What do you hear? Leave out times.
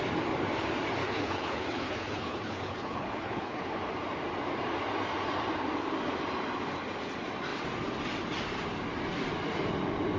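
Freight train of box wagons and container flats rolling past, with a steady clatter of wheels over the rails.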